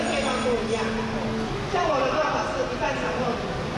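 Voices talking in a street crowd, with a steady low hum held for about the first second and a half, then voices alone.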